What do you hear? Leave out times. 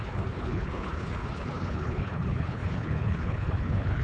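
Steady city road traffic: the low rumble and hiss of passing vehicles, with no single vehicle standing out.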